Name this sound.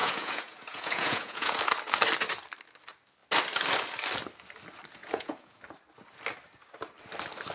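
plastic packaging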